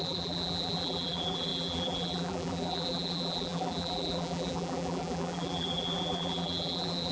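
Crickets trilling at night: high-pitched buzzing trills in bursts, two callers at slightly different pitches overlapping, over a faint steady low hum.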